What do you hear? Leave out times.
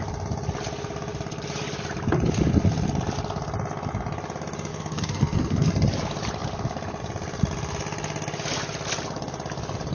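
A fishing boat's engine running steadily at idle, with a few short thumps.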